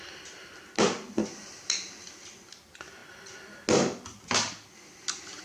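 Several sharp clicks and knocks of metal and hard parts being handled: a screwdriver blade touched across the screw terminals of a large can-type electrolytic capacitor to discharge it, then the capacitor and screwdriver set down on the bench and a metal power-supply module picked up. The loudest knock comes a little past the middle.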